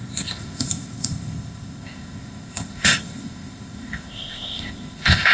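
A handful of faint, scattered clicks from a computer mouse and keyboard as lines of code are selected and commented out, with a slightly louder click about two and a half seconds in and a brief soft sound near the end.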